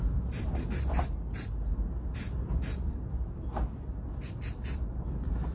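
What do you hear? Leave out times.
Aerosol spray paint can fired in many short squirts, a dozen or so, some in quick runs of two or three, each a brief sharp hiss.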